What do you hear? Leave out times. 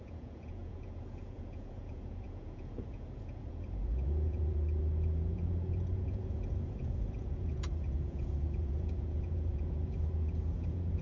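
Car driving noise: a steady low rumble of engine and tyres that dies down as the car slows to a stop at a traffic light.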